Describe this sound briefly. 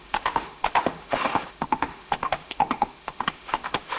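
A horse galloping over ground.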